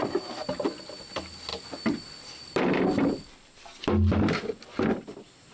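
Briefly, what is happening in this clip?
Irregular knocks and bangs of hand work, a dozen or so sharp blows at uneven spacing.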